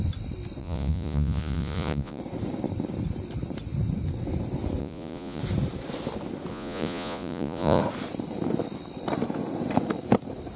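Wind buffeting the microphone with rustling of grass and leaves as bush stems are pulled at by hand, and a few sharp clicks near the end.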